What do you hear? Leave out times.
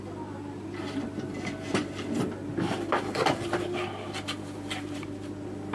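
Hands handling a sheet of watercolour paper and the metal clip holding it to a board: paper rustling as it is pulled tight, with several sharp clicks and knocks as it is clipped back on.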